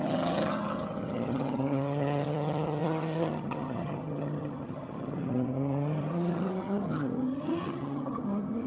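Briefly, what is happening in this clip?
Several modified cars pulling away one after another, each engine revving hard with its pitch climbing and falling again several times through loud exhausts.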